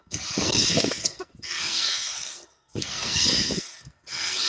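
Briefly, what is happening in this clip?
A playground swing in motion, heard with the phone riding on it.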